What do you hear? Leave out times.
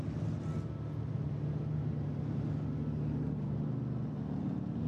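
Loud, steady engine running of demolition derby cars.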